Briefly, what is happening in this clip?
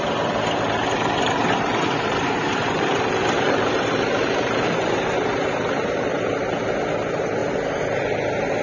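A John Deere tractor's diesel engine running loud and steady.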